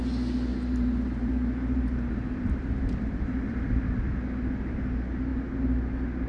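Sci-fi industrial shipyard ambience: a steady deep machinery rumble with a constant low droning hum and a few faint ticks.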